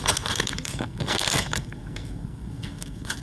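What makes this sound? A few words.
card pack wrapper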